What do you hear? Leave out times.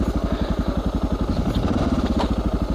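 Suzuki DR650 single-cylinder motorcycle engine running steadily at low speed.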